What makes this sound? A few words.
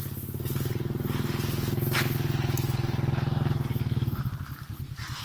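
engine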